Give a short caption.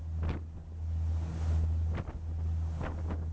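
River cruise boat's engine running with a steady low drone, its wake churning behind, and wind buffeting the microphone in gusts.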